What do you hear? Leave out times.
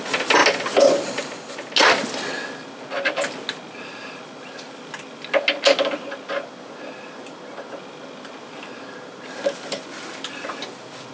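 A steel workpiece being turned round by hand and re-seated in a Burnerd three-jaw lathe chuck: a series of sharp metallic clicks and knocks.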